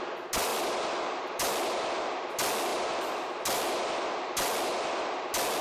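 FN Five-seven pistol firing 5.7×28 mm rounds: seven shots in a steady string, about one a second. Each shot rings on in the echo of the indoor range.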